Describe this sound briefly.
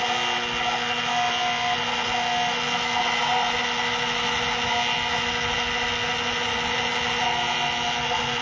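Benchtop mini lathe running at a steady speed, its motor and gear train giving a constant whine, while it turns a metal part.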